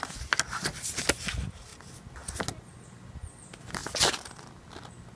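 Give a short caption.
Paper rustling and crinkling as a folded instruction booklet is handled and opened out.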